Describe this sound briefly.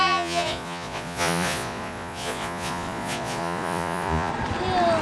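A motor vehicle passing on the road.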